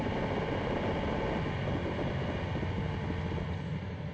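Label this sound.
bus engine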